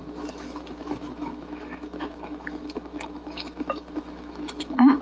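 Eating sounds of a person biting into and chewing a toasted tortilla pizza burrito close to the microphone: faint scattered smacks and clicks, with one louder short sound about four and a half seconds in. A faint steady hum lies underneath.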